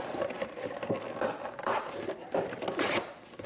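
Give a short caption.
Crinkling and rustling of plastic wrap and cardboard packaging being handled, with scattered clicks and knocks.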